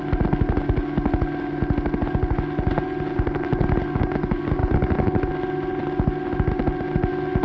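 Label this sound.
drone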